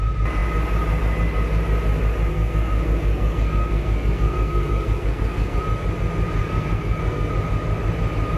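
Deep, steady machinery hum with a regular throb and a thin, steady high whine over it, from a docked container ship's diesel generator and the gantry cranes working overhead. A hiss comes in about half a second in.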